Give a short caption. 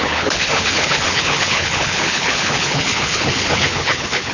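Hot-water pressure washer jet hissing through a lance onto a semi truck's fuel tank, side panels and wheel, with water spattering off the metal and tyre.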